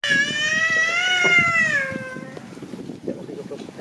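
A single long, high-pitched cry of about two seconds, rising and then falling in pitch, followed by a few faint clicks.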